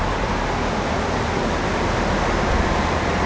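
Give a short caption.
A steady, even rushing noise with no clear pitch.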